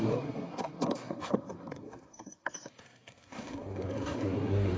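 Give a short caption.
A few sharp clicks and knocks, a moment of near-silence.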